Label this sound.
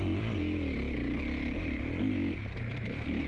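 motorcycle engine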